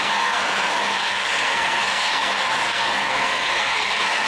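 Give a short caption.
Heat gun blowing hot air: a steady, rushing hiss of its fan and airflow, swelling a little now and then.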